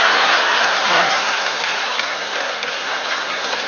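Theatre audience applauding, loudest at first and slowly dying away.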